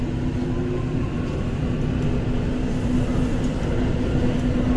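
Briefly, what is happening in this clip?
Electric commuter train running through a subway tunnel, heard from inside the front car: rumbling wheels and a traction-motor whine that climbs in pitch, growing louder as the train picks up speed.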